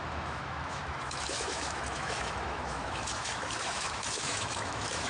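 Bouvier des Flandres puppy splashing and nosing in a shallow muddy puddle: small wet splashes and drips come in quick, irregular bursts over a steady background hiss, more of them from about a second in.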